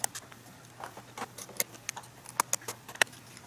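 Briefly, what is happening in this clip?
Small screwdriver backing screws out of a laptop's bottom cover, and the loose screws being handled.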